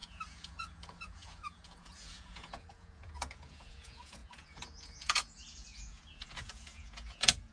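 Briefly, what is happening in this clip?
Screwdriver backing out the screws that hold a factory car radio in the dashboard: irregular small scrapes, squeaks and clicks of the tool and screws against metal and plastic.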